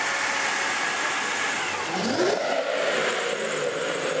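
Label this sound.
car engine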